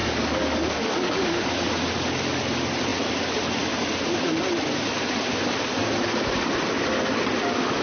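Small jungle stream rushing over rocks in a steep gully, a steady even rush of water.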